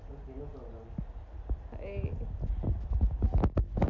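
A run of short, irregular knocks and thumps over a steady low rumble, loudest in the second half, with faint voices in the first half; the rumble and knocks fit a handheld phone camera being moved about.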